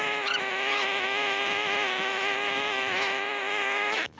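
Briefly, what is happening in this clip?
Electric chainsaw cutting logs: the motor's whine dips in pitch and recovers several times as the chain bites into the wood.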